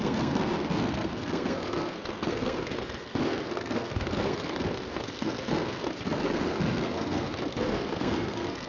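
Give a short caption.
Fireworks going off in a loud, rapid barrage of bangs and crackling.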